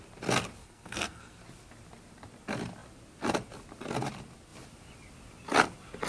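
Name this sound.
knife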